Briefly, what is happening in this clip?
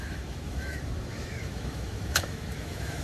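Knife blows on a wooden chopping block while tuna is cut up.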